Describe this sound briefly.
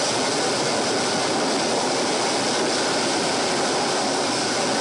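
F-35B Lightning II's jet engine and lift fan running at hover power during a vertical landing approach: a loud, steady noise with a faint high whine on top.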